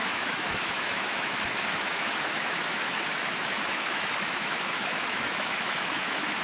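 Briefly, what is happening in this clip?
A small stream cascading in thin falls over rock ledges: a steady, unbroken rush of running water.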